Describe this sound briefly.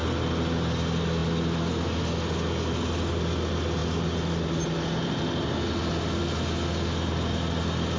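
Toro Groundsmaster 7210 zero-turn mower running steadily with its rotary cutting deck engaged, the engine's even drone under a broad rush of blades and cut grass.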